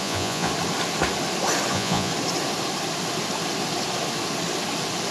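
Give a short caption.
Steady rush of a stream and small waterfall.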